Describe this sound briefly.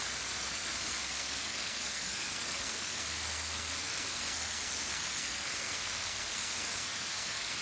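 Water from a man-made waterfall pouring down stepped stone and brick into a pool, a steady splashing rush that never lets up.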